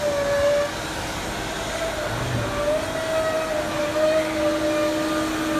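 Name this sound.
vacuum cleaner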